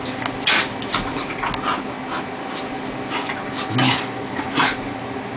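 Two dogs, a Lhasa Apso and a golden retriever puppy, playing rough together, with one sharp, loud noise about half a second in and a few softer ones later.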